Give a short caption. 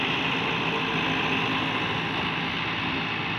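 New Holland (Fiat) 640 tractor's diesel engine running steadily while pulling a laser land-levelling blade.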